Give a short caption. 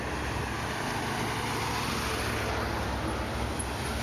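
Steady drone of a road vehicle under way: a low engine hum with tyre and road noise, even in level.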